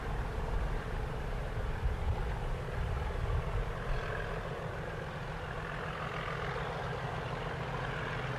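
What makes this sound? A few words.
diesel locomotive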